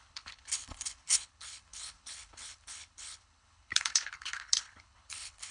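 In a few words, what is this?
spray can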